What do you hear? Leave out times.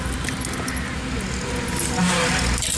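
Hands washing raw chicken pieces in a steel bowl of water: water sloshing and dripping back into the bowl.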